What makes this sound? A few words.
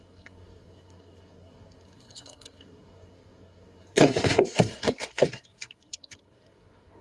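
fish splashing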